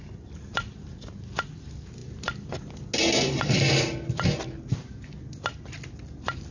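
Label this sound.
knife chopping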